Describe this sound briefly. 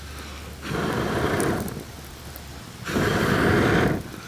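Campfire crackling with hash browns frying in a pan.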